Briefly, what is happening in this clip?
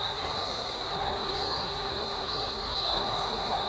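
Steady high-pitched insect chorus in the woods, with a faint regular pulse.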